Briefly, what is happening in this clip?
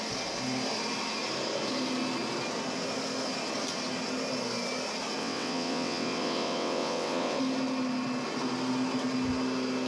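Upright vacuum cleaner running on carpet, a steady motor hum under the rush of air.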